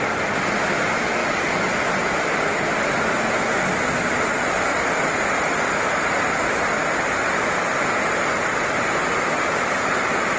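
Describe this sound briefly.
Heavy rain pouring down, a steady loud hiss.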